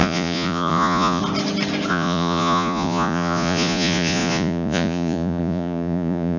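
Manual toothbrush scrubbing teeth, a soft scratching over a steady low hum. A brief loud burst of crowded-room noise cuts off just after the start.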